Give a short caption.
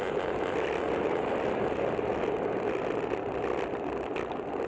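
A vintage car's engine passing close alongside.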